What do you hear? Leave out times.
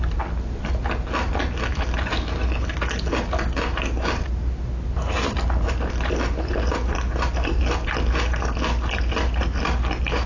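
Close-miked eating sounds: steady, wet chewing of soft, sticky jokbal (braised pig's trotters) and noodles, with small clicks of chopsticks against the dishes.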